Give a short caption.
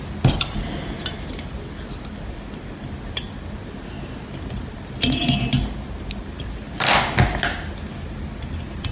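Small handling sounds of fly-tying at a vise: scattered soft clicks and rustles of thread and a whip-finish tool.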